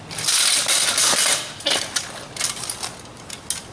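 Kick scooter rolling over concrete, its wheels and frame clattering loudly for about a second, then lighter scattered clicks and rattles.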